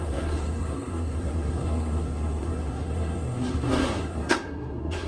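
Electric chain hoist motor running steadily as it lifts a cast crane-hook blank. The hum stops about three and a half seconds in, and a single sharp knock follows half a second later.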